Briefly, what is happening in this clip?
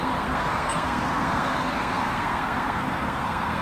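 Steady road traffic noise from passing vehicles, with no distinct single event.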